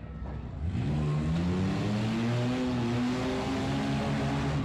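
Demolition derby cars' engines revving hard. One engine's pitch climbs from about a second in and holds high, then drops off right at the end.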